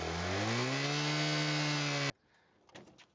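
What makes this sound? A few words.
motorcycle engine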